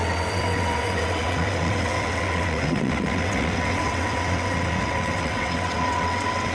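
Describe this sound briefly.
A VIA Rail diesel passenger train pulling out of the station.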